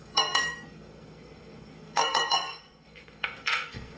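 Glass jars clinking as they are handled on a stone countertop: one ringing clink about half a second in, two more in quick succession a little after two seconds, then a few lighter clicks near the end.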